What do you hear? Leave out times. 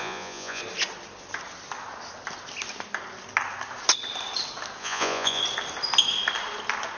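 Table tennis balls clicking off bats and tables in quick, irregular hits, some with a short high ringing ping, with more play going on at nearby tables in a large hall.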